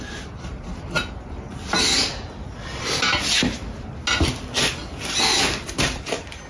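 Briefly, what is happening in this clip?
Tire spoon and screwdriver clinking and scraping against a wheel rim while a tire bead is pried over it: irregular metal clicks and short scrapes.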